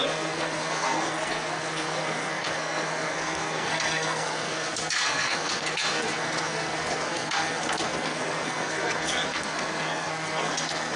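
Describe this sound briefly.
Metal parts and tools clinking and knocking at an irregular pace while a 1951 Jeep is bolted together by hand.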